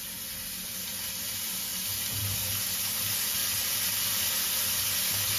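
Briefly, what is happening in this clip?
Slabs of white cheese frying in hot oil in a stainless steel skillet.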